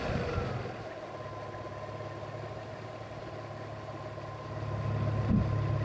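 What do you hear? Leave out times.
Audi A6 2.7 biturbo V6 engine with a straight-through exhaust.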